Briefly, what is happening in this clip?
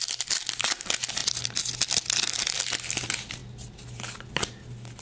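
Rookie Anthology hockey cards being handled.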